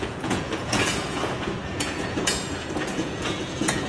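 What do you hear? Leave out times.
Loaded freight train cars rolling steadily past at close range: a continuous rumble of steel wheels on rail, with repeated sharp clicks and clatter as the wheels pass over the rail joints.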